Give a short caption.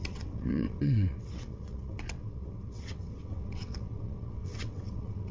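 Pokémon trading cards being handled, with light clicks and swishes as each card is slid from the front of the stack to the back.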